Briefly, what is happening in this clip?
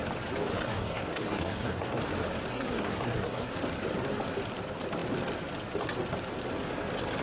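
Off-road vehicle driving slowly over a rough dirt track: a steady noisy rumble with many small knocks and rattles.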